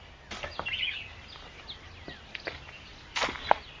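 Outdoor ambience with a low rumble and faint bird chirps, broken by scattered sharp clicks and crackles, the loudest two close together near the end.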